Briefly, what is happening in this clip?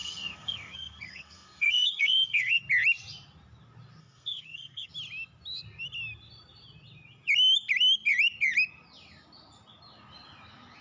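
Male Oriental magpie-robin (kacer) singing.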